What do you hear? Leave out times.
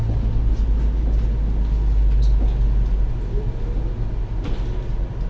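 Inside a LiAZ-5292.22 city bus under way: the steady low hum of its diesel engine and drivetrain with road rumble.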